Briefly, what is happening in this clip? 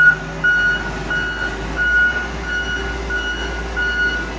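Diesel machinery running while working silage.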